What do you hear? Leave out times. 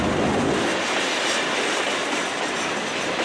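Open-top hopper cars of a CSX rock train rolling past close by: steel wheels rumbling and clattering on the rails.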